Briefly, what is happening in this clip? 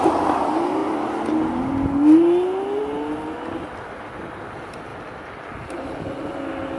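A vehicle accelerating.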